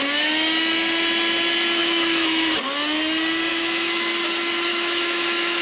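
Personal single-serve blender motor running at high speed, blending a smoothie, with a steady high whine. Its pitch sags and climbs back near the start and again about two and a half seconds in.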